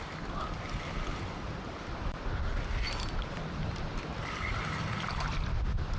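Wind buffeting the microphone over stream water, with a few faint clicks about three and five seconds in.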